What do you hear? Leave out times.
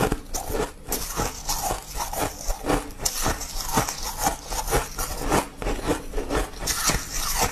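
Frosty ice chunks being crunched between the teeth close to the microphone: a steady run of crisp cracks and crunches.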